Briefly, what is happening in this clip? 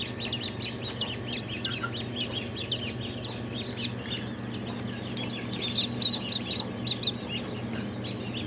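A brood of newly hatched chicks peeping.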